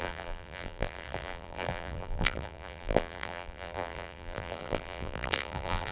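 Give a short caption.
Hands crushing chunks of compressed baking soda and letting the powder sift down into a plastic tub: soft crunching and crumbling with irregular little snaps and clicks over a fine hiss of falling powder.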